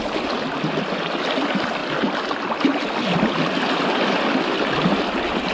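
River current rushing and splashing close around a wader, a steady, unbroken water noise.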